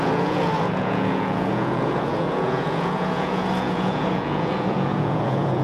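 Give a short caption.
Superstock speedway cars' V8 engines running at race speed, several engines overlapping and rising and falling in pitch as the pack laps a dirt oval.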